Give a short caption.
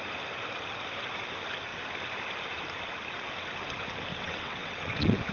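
Shallow river rapids rushing steadily over rocks.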